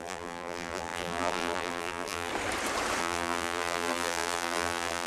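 Water splashing and washing against a rocky shoreline, a grainy rushing noise that grows steadily louder and is loudest from about three and a half seconds in.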